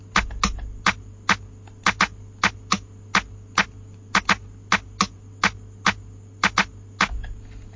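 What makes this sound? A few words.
computer mouse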